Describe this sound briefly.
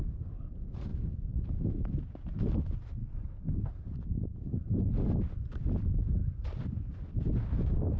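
Strong mountain wind buffeting the microphone in gusts, with irregular crackling knocks.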